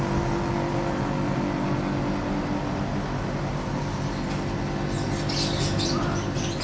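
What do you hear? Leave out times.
Outdoor street ambience with people's voices in the background.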